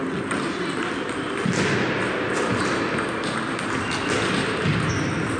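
Table tennis balls clicking irregularly off paddles and tables from several matches around a large, echoing sports hall, with a few duller thuds among them.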